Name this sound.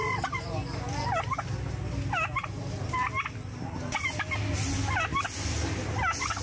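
turkey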